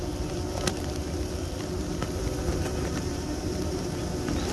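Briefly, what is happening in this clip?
Honeybees buzzing at a hive entrance: a steady low hum from many wings, with a couple of light ticks.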